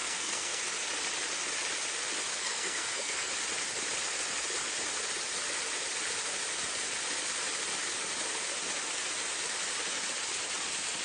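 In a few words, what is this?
running water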